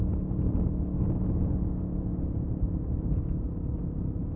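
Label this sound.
motorcycle engine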